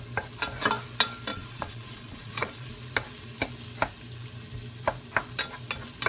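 Wooden spatula stirring sliced onions frying in olive oil in a pot: irregular knocks and scrapes of the spatula against the pot over a light sizzle.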